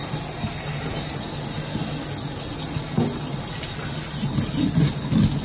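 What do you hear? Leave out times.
Kitchen tap running in a steady stream onto fish in a stainless steel sink as gloved hands rinse and rub them.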